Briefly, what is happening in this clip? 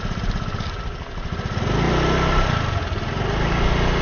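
Small motor scooter engine running at a fast-pulsing idle.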